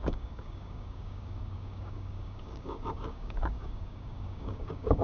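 A fillet knife scraping and ticking as it slices the rib bones out of a raw fish fillet on a plastic cleaning table. The strokes are short and scattered, the loudest coming just before the end, over a low steady background hum.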